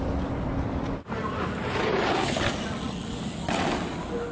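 BMX bike riding on pavement: a rush of tyre noise about two seconds in and a single sharp clack of the bike a little later, after which the sound fades out.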